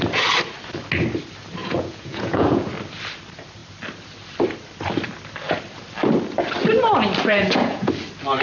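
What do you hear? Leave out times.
A bakery dough mixer runs loudly.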